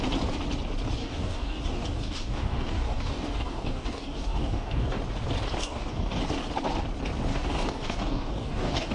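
Mountain bike riding down a wet, rocky trail: a steady rumble of tyres over stones, with frequent clatter and rattling from the bike, heard through a bike- or helmet-mounted action camera.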